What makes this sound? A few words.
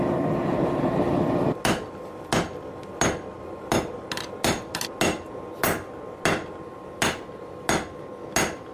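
forging hammer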